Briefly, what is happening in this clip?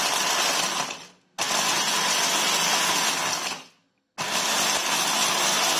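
Immersion hand blender with its chopper bowl attachment grinding sesame breadsticks into coarse crumbs.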